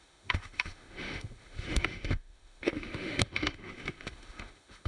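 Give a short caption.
Close handling noise inside a vehicle cabin.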